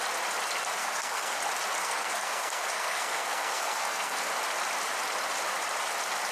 tondaei.de: escalles am meer
Escalles, France, 30 December 2010